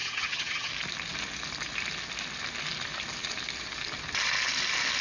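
Whole shell-on prawns frying in hot oil in a wok: a steady sizzle with small pops, turning much louder about four seconds in.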